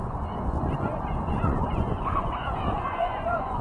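Wind buffeting the microphone with a steady low rumble. Short, faint, distant calls with sliding pitch are scattered over it.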